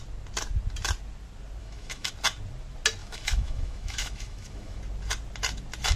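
Knife tip pressing and scraping into the crisp crust of a deep-fried sweet potato and egg fritter, giving irregular sharp crackles and crunches, about fifteen in all, that show how crispy the fried crust is.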